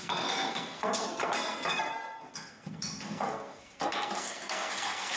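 Stainless steel bowls, pans and cutlery clinking and clanking as they are handled and set down on a kitchen worktop and metal tray, several sharp knocks with a brief metallic ring between them.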